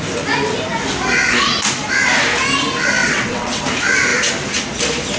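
Crows cawing repeatedly over distant voices, the calls starting about one and a half seconds in, with one sharp click among them.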